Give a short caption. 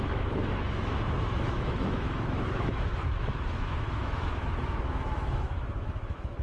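Honda Super Cub C125's single-cylinder four-stroke engine and exhaust on the move, pitch climbing and dropping back several times as it accelerates and eases off.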